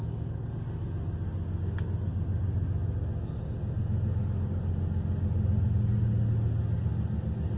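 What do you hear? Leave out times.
Steady low rumble that slowly grows louder.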